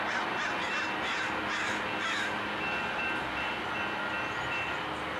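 Crows cawing: a quick series of about six harsh caws in the first two and a half seconds, over a steady background rumble.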